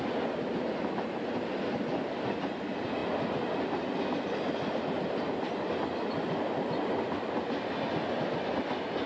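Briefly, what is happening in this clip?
Freight train of covered sliding-wall wagons rolling past at close range: a steady rumble and clatter of wheels on rail.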